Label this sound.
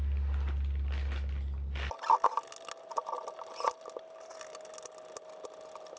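screwdriver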